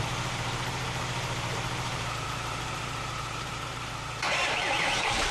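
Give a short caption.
A jump-start donor car idles quietly.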